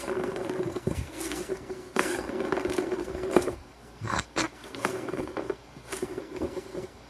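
Small plastic ball rolling round the circular plastic track of a cat scratcher toy, a steady rolling rumble, with sharp knocks about halfway and near the end as a kitten bats at it.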